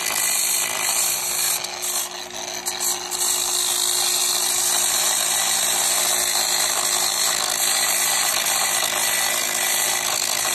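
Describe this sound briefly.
Electric angle grinder running steadily with a zirconia flap disc, grinding hard white mineral crust off a zinc boat anode: a continuous motor whine over a rough grinding hiss.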